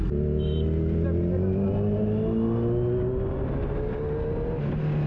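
Four-cylinder sport motorcycle engine pulling under acceleration, its pitch rising steadily for about four seconds. Near the end it drops to a lower, steady note.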